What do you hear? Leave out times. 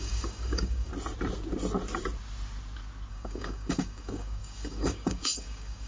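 Handling noise on a pond liner: the sheet rustles and creaks as someone shifts about on it.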